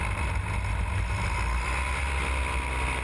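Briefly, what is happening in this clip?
Paramotor's Simonini two-stroke engine and propeller running under power in flight.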